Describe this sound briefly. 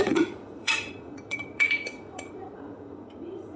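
Coffee cups and other kitchenware handled and set down on a stone countertop: a series of sharp clinks and knocks, about eight in all, several with a brief ringing tone.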